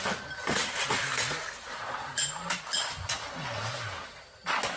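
Hard objects knocking and clinking together, with a few sharp metallic clinks that ring briefly about halfway through. Faint voices run underneath.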